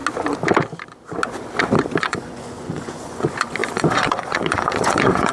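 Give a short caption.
Irregular run of sharp clicks and knocks with rustling from an airsoft player on the move: footsteps and the clatter of rifle and gear.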